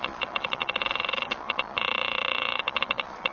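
Geiger counter clicking, the clicks quickening into a continuous buzz for about a second and then thinning out again: a radiation detector reading a strongly active sample.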